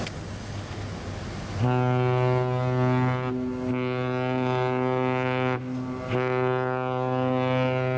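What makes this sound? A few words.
ship horn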